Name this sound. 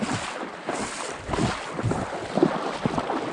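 water splashing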